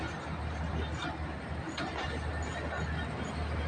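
Passenger train coaches rolling slowly past, their wheels clacking over rail joints about once a second over a steady low hum.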